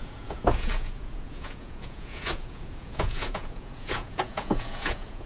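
Fabric rustling and ripping in about nine short, irregular strokes as a freshly ironed, still-warm iron-on hem-tape seam is pulled apart and the cloth is handled on the table.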